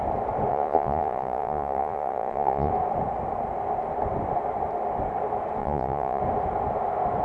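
Wind rushing over the microphone of a bicycle-mounted action camera, with low buffeting gusts, over the steady rolling noise of road-bike tyres on asphalt in a group of riders. A couple of small knocks stand out, about a second in and again near the three-second mark.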